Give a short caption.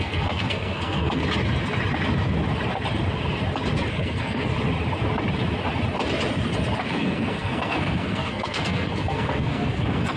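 Locomotive running along the track at speed.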